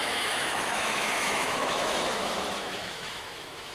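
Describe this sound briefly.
Radio-controlled model airplane passing overhead.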